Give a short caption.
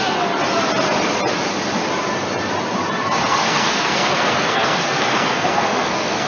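Steady din of an indoor amusement park around a spinning kiddie helicopter ride: a dense hiss-like wash of ride machinery and crowd voices.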